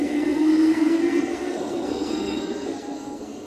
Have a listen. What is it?
Soundscapes > Urban
final tram 17
hervanta, tram